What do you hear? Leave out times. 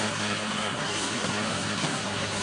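Valtra T180 tractor's six-cylinder diesel engine held at high, steady revs under heavy load while it drags a tractor-pull sled.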